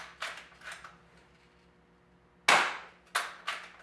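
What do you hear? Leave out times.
Umarex DX17 spring-piston air pistol firing BBs.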